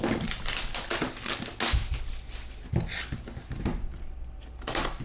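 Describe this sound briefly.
Plastic shrink wrap being torn and crinkled off a sealed trading-card box, with irregular crackles and knocks as the cardboard box is handled and slid open.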